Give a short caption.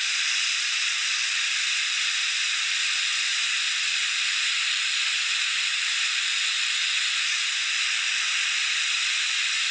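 Propane torch flame hissing steadily as it heats a low-carbon steel rod toward cherry red.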